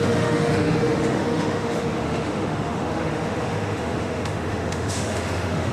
Santiago de Cuba, calle Alameda, traffic
6 December 2003, ~11:00